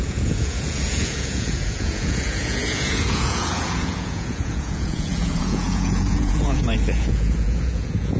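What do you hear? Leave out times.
Town street traffic: cars driving past.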